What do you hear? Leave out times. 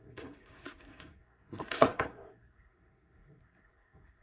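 Small metal tools and lock-cylinder parts clicking and clattering against a wooden desk while the cylinder is being taken apart.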